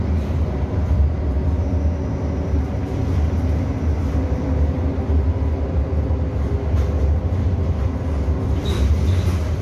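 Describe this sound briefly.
Mercedes-Benz OM 926 LA six-cylinder inline diesel of an O-500U BlueTec 5 city bus, running steadily with a deep, even rumble and a few light knocks.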